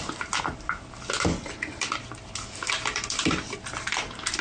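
Foil wrapper of a cream cheese block crinkling and rustling as the cheese is squeezed out of it into a plastic blender jar, with two soft knocks against the jar.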